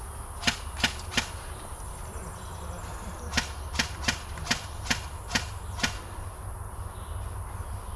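Airsoft gun fired in single shots, each a sharp snap: three about half a second in, a quick run of about seven between three and a half and five and a half seconds in, and one more near the end, over a steady low rumble.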